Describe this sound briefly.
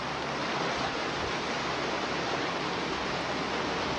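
Steady rushing and churning of water along the side of a moving fishing boat, where a bluefin tuna is towed through the foam alongside the hull.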